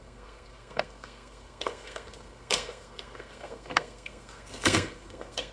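Irregular light clicks and taps of small hand tools, tweezers and a soldering pencil, being handled and set down on a workbench: about eight sharp ticks, the loudest a double knock near the end.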